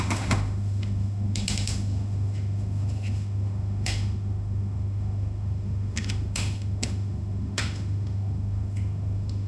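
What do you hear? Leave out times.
Hard plastic handled by hand: scattered clicks, taps and short crinkles as a train-shaped plastic stationery toy and its clear plastic box are turned over, over a steady low hum.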